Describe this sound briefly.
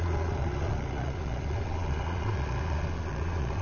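Diesel engines running steadily while a JCB 3DX backhoe loader works its arm.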